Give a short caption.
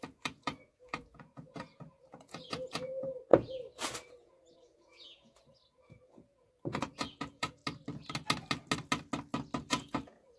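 Batter being beaten in a glass mixing bowl with a spoon and a wire whisk.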